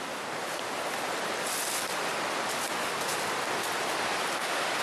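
Rushing river water, a steady hiss of white water running over rocks below a dam, which grows louder about half a second in. A few light crackles sound over it.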